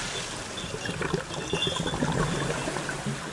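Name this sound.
water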